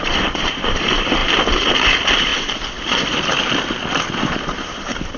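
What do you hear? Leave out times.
Sled sliding down a snowy slope, its bottom hissing and scraping over the snow with a few sharp knocks from bumps.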